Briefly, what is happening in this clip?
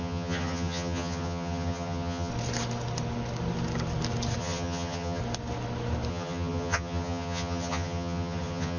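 Razor knife cutting through latex-coated trash-bag plastic, with faint, irregular scratches and small clicks as the blade slices and the plastic is handled. A steady low electrical hum runs underneath.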